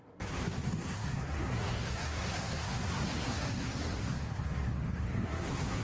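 Loud, steady rushing noise with a heavy low rumble, starting abruptly about half a second in. It is wind buffeting the microphone and water rushing as the camera moves along a flooded road.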